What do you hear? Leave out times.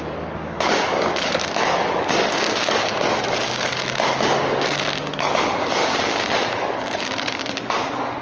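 Fireworks going off in rapid succession.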